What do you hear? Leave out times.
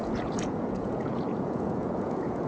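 Sea water lapping and gurgling against the hull of a fishing kayak, a steady low wash with a few faint clicks.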